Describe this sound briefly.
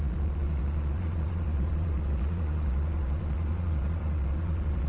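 A small passenger ferry's engine running steadily while underway, heard from inside the cabin as an even low drone with a hiss of water and hull noise above it.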